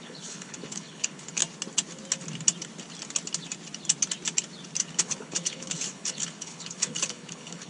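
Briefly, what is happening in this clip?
Hand ratchet wrench clicking in quick, irregular runs as the bolts of a transmission tail housing are backed out.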